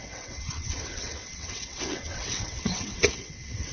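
Goats moving through pasture grass, with faint bleats and a few short rustles and knocks in the second half, all at a low level.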